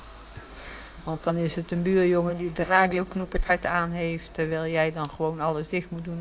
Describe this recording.
Antoinette praat over de molen en de geluiden van de Stevenshof, talk with inhabitant about the sounds of the Stevenshof